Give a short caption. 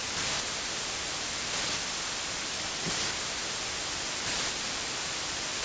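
Loud, steady static hiss.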